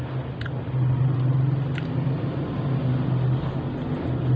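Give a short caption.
A steady low background rumble that runs throughout, with a few faint soft clicks of a person chewing a soft bun burger.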